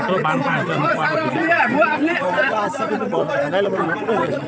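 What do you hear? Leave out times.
Several people talking at once, voices overlapping in a loud, steady chatter.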